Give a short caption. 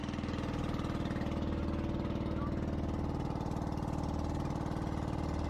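Motor banca's inboard engine running at a steady cruising pitch, a continuous drone.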